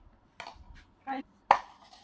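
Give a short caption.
A spoon scraping and knocking against a small saucepan and a plate as cooked rice is scooped out: a handful of short, sharp knocks and scrapes.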